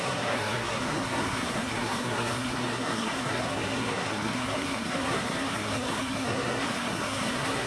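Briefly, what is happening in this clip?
Self-propelled forage harvester chopping standing corn for silage, its engine and cutterhead running steadily: a loud, steady drone with a constant hum in it.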